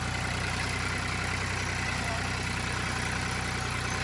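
Massey Ferguson 1035 tractor's three-cylinder diesel engine running steadily under load, heard from the driver's seat.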